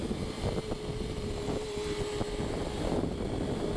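BMW S1000RR inline-four motorcycle engine cruising at a steady speed with a steady engine note, heard under wind noise on the rider's microphone.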